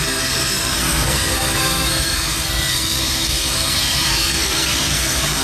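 XK K110 micro RC helicopter's brushless motor and rotor running with a steady whine as it hovers low and sets down on grass.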